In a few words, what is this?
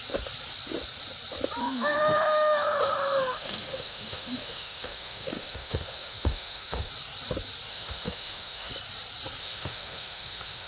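rooster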